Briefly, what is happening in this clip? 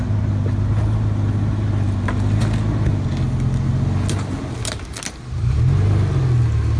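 Lexus LX450's 4.5-litre inline-six engine running at low revs under load, its drone rising and falling with the throttle as the truck crawls over rocks, growing louder as it comes closer.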